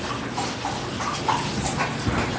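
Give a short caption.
Puppies barking faintly, a few short scattered sounds over quiet room tone.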